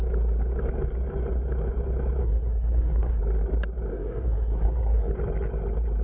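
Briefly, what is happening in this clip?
Off-road motorcycle engine running steadily under way, with the rattle and noise of the ride over rough ground.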